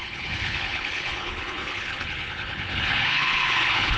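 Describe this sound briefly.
Motorcycle riding noise: engine and wind rush picked up by a rider's headset mic wrapped in a homemade furry windscreen.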